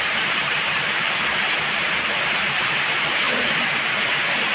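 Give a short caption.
Heavy rain falling steadily.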